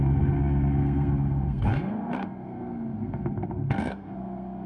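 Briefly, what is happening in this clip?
2016 Dodge Charger 392's 6.4-litre HEMI V8 through an exhaust with DynoMax Race Bullets.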